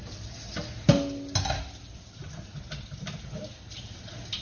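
Kitchen handling sounds: a sharp metal clank that rings on briefly about a second in, then a second knock, followed by a steady rushing hiss.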